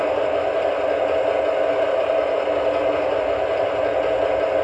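Sound decoder playing a DR V100-class diesel engine sound, running steadily through a G-scale model locomotive's speaker.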